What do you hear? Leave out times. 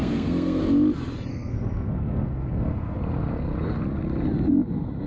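KTM 350 dirt bike's single-cylinder four-stroke engine under way, heard close up from on the bike, its pitch climbing again and again as it revs up through the gears and dropping back between.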